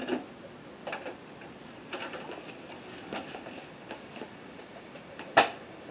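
VCR tape mechanism clicking as a VHS tape starts to play: scattered faint ticks, then two sharp clicks about half a second apart near the end.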